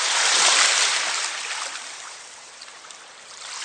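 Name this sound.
river water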